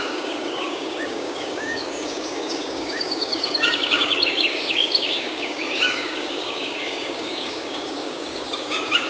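Small birds chirping and twittering over a steady faint hiss, the chirps thickest in the middle.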